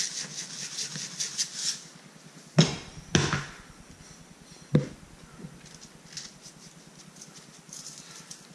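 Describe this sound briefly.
Handling a raw grouper head over a sheet of aluminium foil: several bursts of light crinkling and rustling.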